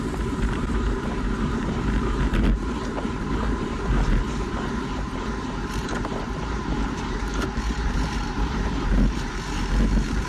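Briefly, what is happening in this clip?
Wind rushing and buffeting over a bike-mounted camera's microphone, mixed with road-bike tyre noise, while riding in a group at speed. A faint steady whine sits under the noise.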